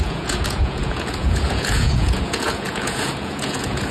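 Stiff paper takeaway bag rustling and crinkling as hands work its sealed, folded top open, with irregular small clicks and light knocks, the loudest about two seconds in.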